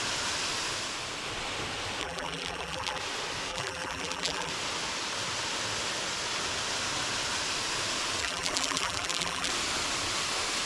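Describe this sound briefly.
Steady rush of fast-flowing water, an even hiss that hardly changes.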